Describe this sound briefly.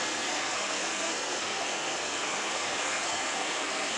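Canadair CRJ-200 regional jet's turbine engines on the ground during engine start: a steady rush of jet noise with a faint high whine.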